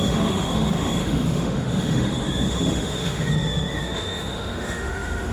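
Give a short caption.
MBTA Red Line subway train pulling into an underground station, with a steady rumble of the cars on the rails.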